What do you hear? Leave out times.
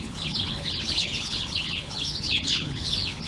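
Garden songbirds chirping and twittering continuously, many short high calls overlapping.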